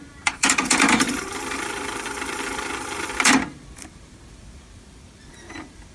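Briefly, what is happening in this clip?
Technics RS-TR373 cassette deck transport: clicks and clunks of the buttons and the tape mechanism engaging.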